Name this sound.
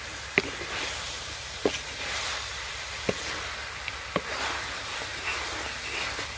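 frying food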